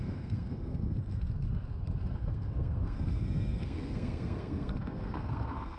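Wind buffeting the microphone of a camera on a mountain bike riding down a dirt and gravel trail, over the tyres crunching on loose ground and scattered sharp clicks and rattles from the bike. The noise eases near the end as the bike slows.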